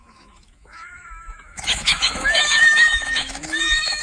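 Shrill animal screeching, a cat-like yowl with a high held note, starting a little under two seconds in and lasting almost three seconds.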